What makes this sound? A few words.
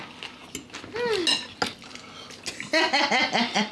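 dishes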